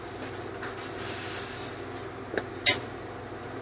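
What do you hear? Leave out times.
Handling noise from a handheld recorder filming a screen: a few short rustles, scrapes and clicks.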